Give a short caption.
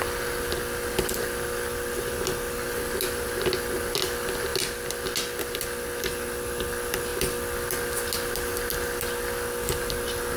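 A lock pick and tension wrench working the pins inside a FarmerFreak 6-pin mortise cylinder: scattered light metallic clicks and scrapes.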